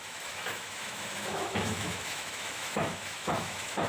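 Kitchen knife scraping the enamel off an aluminium fan-motor winding wire to bare it. A rough scraping runs first, then four short, sharp scrapes about half a second apart begin a little under two seconds in.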